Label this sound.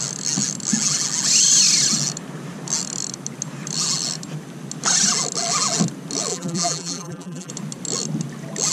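fishing reel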